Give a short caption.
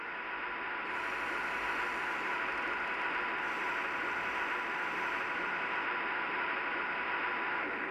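Sound speaker of an HO-scale MTH Milwaukee Road Little Joe E20 model electric locomotive playing its standing idle sound: a steady hiss with a few constant tones, static-like through the small speaker.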